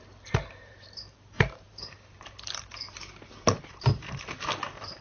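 A handful of light clicks and knocks from a plastic saline-solution bottle being squeezed and handled over a plastic mixing bowl.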